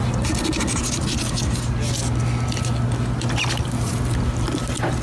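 A small Dexter knife blade scraping and slicing around a striped bass's cheek, in short scratchy strokes, over a steady low hum.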